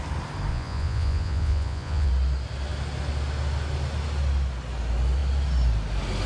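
Street traffic: a steady low rumble of a city bus and cars passing, rising into a rush of hiss near the end.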